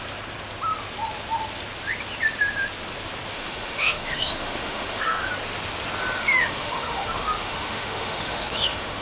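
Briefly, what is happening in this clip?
Pied butcherbird calling in short, varied whistles and chirps, several sliding up or down in pitch, over a steady hiss of rain.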